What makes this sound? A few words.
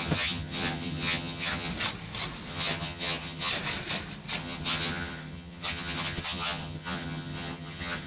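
footsteps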